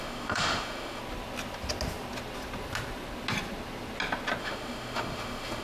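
Flathead screwdriver prying at the plastic grille retaining tabs of a 2014–2018 Chevrolet Silverado: a string of scattered, irregular clicks and taps of the blade against hard plastic, the sharpest about half a second in.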